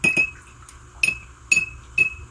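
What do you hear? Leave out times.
Paintbrush clinking against a glass water jar as it is swished and rinsed.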